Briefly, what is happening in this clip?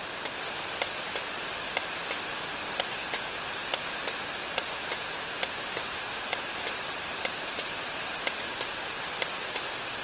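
Sperm whale echolocation clicks picked up by a hydrophone.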